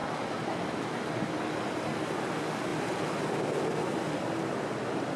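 Steady rush of splashing fountain water, with faint crowd chatter underneath.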